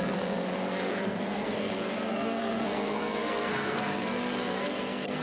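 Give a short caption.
Motorcycle engines running steadily at speed, a droning engine note that drifts a little in pitch.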